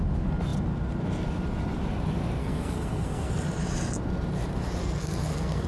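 Blue painter's tape being pulled off the roll and pressed along a car door: a high ripping hiss for about a second that stops abruptly just after three and a half seconds in. Under it is a steady low background rumble.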